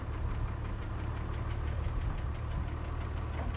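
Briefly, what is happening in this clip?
International 1256 tractor's six-cylinder diesel engine idling steadily, with an even low firing rhythm.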